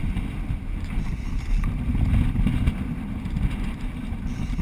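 Steady low rumble of a sportfishing boat underway: wind buffeting the microphone together with water rushing past the hull.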